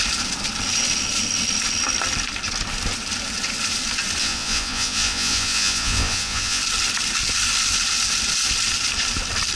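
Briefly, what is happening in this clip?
Mountain bike rolling fast over dry fallen leaves: a continuous crunching and crackling of leaves under the tyres, with frequent knocks and rattles as the bike jolts over the bumpy trail.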